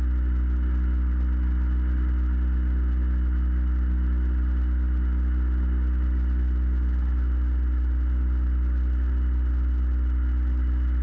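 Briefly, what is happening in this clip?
Boat motor running at a steady cruising speed.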